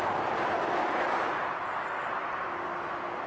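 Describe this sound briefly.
Lorries and other motorway traffic passing one after another, their tyre and road noise swelling and fading, with horns tooted in short blasts.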